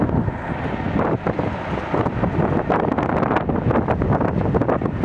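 Class 37 diesel locomotive passing close by with its coaches: engine running, with rapid clicks of wheels over the rails and wind on the microphone.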